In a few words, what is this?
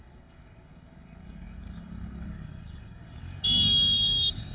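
motorcycle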